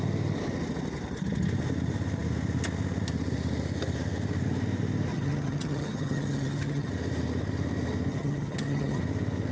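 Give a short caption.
Montgomery Ward lawn tractor's engine running steadily under load while the tractor drives through muddy floodwater.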